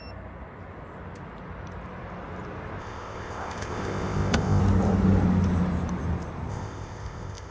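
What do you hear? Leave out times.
A motor vehicle passing on a nearby road.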